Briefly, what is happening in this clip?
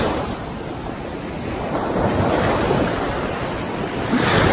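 Small ocean waves breaking and washing up a sandy beach.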